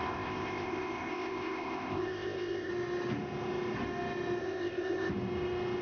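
Hydraulic pump and 12 HP motor of a 1999 Adira 165-ton CNC hydraulic press brake running, a steady hum with a whine.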